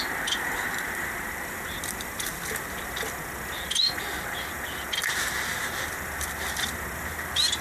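Small caged finches giving short, sharp chirps every second or two, the loudest near the start and about four seconds in, over a steady faint hiss.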